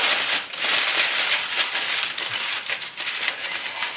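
Sheets of aluminium foil crinkling as they are gathered and scrunched shut into a pouch: dense crackling for the first couple of seconds, then more scattered crinkles.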